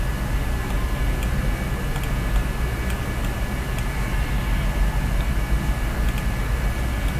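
A few faint, irregular computer mouse clicks over a steady background hum and hiss, with a thin steady high whine.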